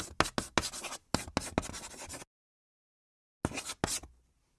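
Marker scratching in quick writing strokes, a run of strokes that stops, then after about a second another short burst near the end.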